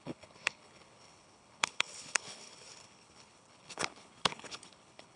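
Sharp clicks and crackles, about six in all, with a light rustle between them, from someone moving through dry grass and twigs.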